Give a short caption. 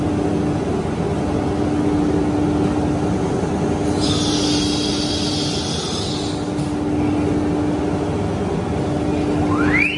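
HOLZTEK PRO-R1V9F CNC machining centre running, a loud steady machine hum with a constant low tone.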